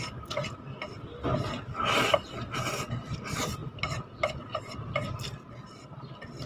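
Chopsticks clicking and scraping against a plate as noodles are eaten, with slurping of noodles. A louder rushing stretch comes about one to two seconds in.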